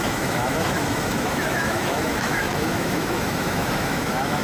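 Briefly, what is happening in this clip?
Steady rushing of a swollen, muddy river running fast over rocks and gravel bars.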